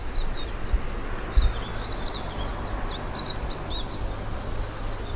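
Small birds singing in quick runs of short, high chirping notes, over a low, uneven rumble of wind on the microphone.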